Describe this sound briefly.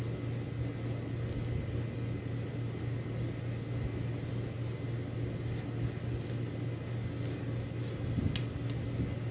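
Steady low mechanical hum of a running machine, unchanging throughout, with faint steady higher tones over it and a few small clicks.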